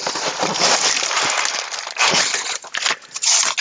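Packing foam tray loaded with plastic-bagged parts being lifted out of a cardboard shipping box: irregular rustling and crinkling of plastic bags and foam rubbing on foam and cardboard, with louder scrapes about two and three and a half seconds in.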